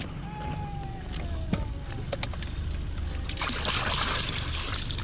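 Water pouring and splashing for a second or so, about three and a half seconds in, as a bait bucket of live bluegill is emptied into a boat's live well. A few light knocks come before it, over a steady low rumble.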